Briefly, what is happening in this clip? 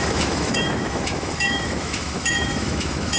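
A passenger train rolls past, rumbling steadily, and its trailing GE B40-8W diesel locomotive slowly moves away.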